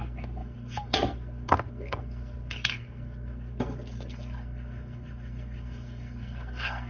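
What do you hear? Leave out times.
A glass jar and utensils knocking against a steel stockpot as a jar of tomatoes is emptied into simmering bean soup: a string of scattered clinks and knocks over a steady low hum.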